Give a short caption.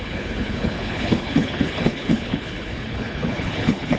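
Siemens Taurus 1216 electric locomotive pulling away.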